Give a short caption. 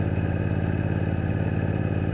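Suzuki Boulevard C90T V-twin cruiser engine running steadily at road speed.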